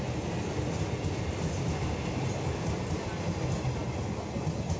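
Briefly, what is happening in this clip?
Indian Railways passenger coaches of an express train rolling past, wheels clattering over the rails in a steady loud racket.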